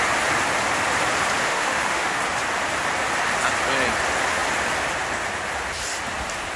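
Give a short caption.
Heavy rain pelting a corrugated iron roof.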